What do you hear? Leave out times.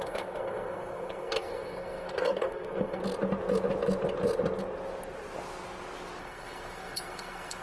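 Ratchet and spanner loosening the steel bolts of a concrete mixer's rear belt scraper.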